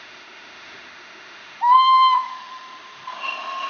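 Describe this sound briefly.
Steam locomotive whistle sounded in short blasts.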